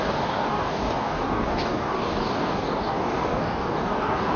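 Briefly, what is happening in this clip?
River water rushing steadily over a shallow riffle.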